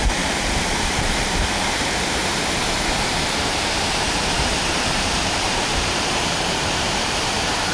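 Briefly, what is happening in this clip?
Waterfall pouring into a pool: a steady rushing hiss of falling water.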